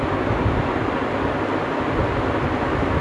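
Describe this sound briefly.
Steady background hiss with scattered soft low bumps and rustles from hair being twisted and pinned into a bun close to the phone's microphone.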